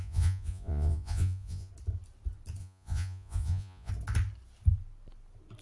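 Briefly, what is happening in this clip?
Typing on a computer keyboard: a run of irregular key clicks, each with a dull low thud.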